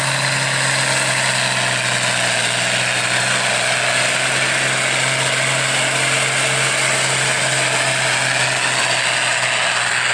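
International Harvester 1066 tractor's six-cylinder diesel engine running hard and steady at full power, pulling a weight sled; its pitch holds level throughout.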